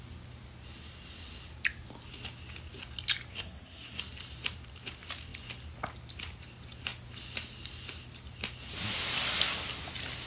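Close mouth sounds of someone chewing a fresh strawberry: soft, irregular wet clicks and smacks. A brief rustle of movement near the end.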